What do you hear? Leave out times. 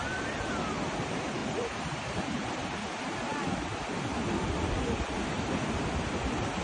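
Waterfall cascading over rock steps.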